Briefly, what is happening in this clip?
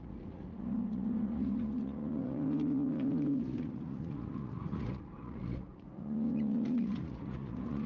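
BMW G87 M2's twin-turbo inline-six, heard inside the cabin, pulling hard on a track lap.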